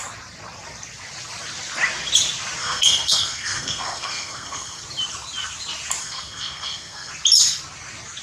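A few short, sharp, high-pitched animal chirps: three close together about a third of the way in, then two more near the end.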